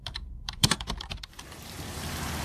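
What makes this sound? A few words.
keyboard typing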